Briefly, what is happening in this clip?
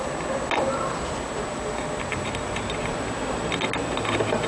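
Scattered sharp clicks and small metallic knocks from an antique gramophone soundbox being handled.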